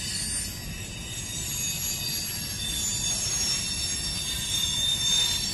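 Freight train of loaded coal hopper cars rolling past, its steel wheels squealing on the rail in several high, steady overlapping tones over a continuous low rumble of wheels on track. The squeal grows stronger in the second half and is loud enough to hurt the ears.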